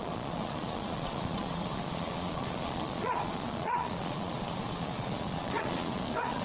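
Belgian Shepherd puppy giving five short, high yips: two about three seconds in, then three more near the end.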